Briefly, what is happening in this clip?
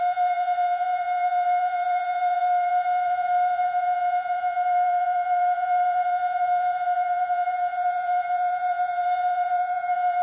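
Darley Model 2 electromechanical tornado siren sounding one steady tone at full speed, holding its pitch throughout, during a test.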